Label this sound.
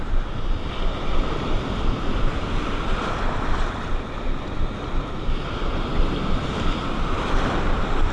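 surf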